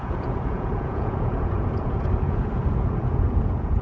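Car driving along a road, its engine and tyre noise making a steady rumble heard from inside the cabin.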